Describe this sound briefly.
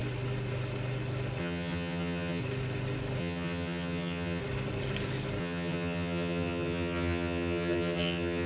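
Washing machine running: a steady motor hum whose pitch shifts a few times.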